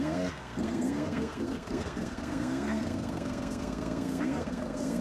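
Enduro dirt bike engine revving up and down in repeated throttle blips, several rises and falls in pitch.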